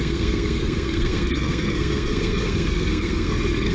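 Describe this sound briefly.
Motor jigger's small engine running steadily as it travels along the rails.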